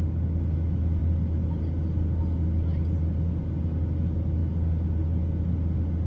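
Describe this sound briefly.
Boeing 737-900's CFM56-7B engines and rushing airflow heard from a window seat over the wing in flight: a loud, steady, low cabin drone with no change in pitch.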